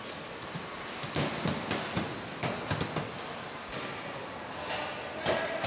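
Factory floor noise of a van assembly line: irregular metallic clanks and knocks over a steady background din.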